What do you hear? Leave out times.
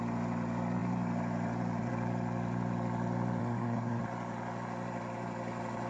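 Lamborghini Huracán's 5.2-litre V10 idling through its quad exhaust tips, a steady deep note that shifts a little in tone a few times.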